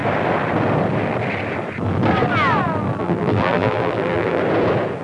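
Battle sound of artillery fire and explosions, a dense continuous roar, with a falling whistle like an incoming shell about two seconds in.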